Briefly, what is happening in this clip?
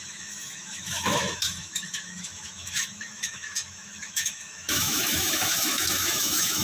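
Hand hammer striking red-hot steel on an iron anvil while forging a garden trowel blade.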